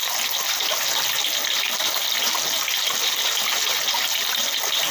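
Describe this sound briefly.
Whole barramundi deep-frying in hot oil in a steel wok: a steady sizzle full of fine crackling and spitting.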